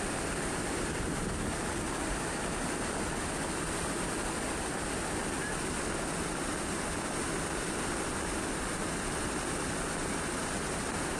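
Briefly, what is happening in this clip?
Flash-flood torrent of muddy water rushing in a steady, dense roar of water noise.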